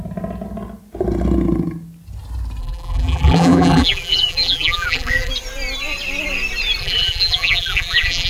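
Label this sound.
big cat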